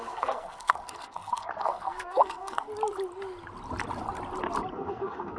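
Shallow river water trickling and lapping around a canoe hull, with scattered small knocks and splashes. A sharp knock comes about two seconds in, and the water noise grows louder from about three and a half seconds in as a man in waders wades against the canoe and takes hold of it.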